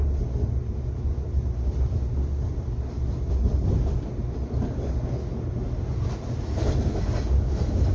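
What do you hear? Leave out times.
Train running at speed, heard from inside the carriage: a steady low rumble of wheels on rail with a few sharp clicks now and then.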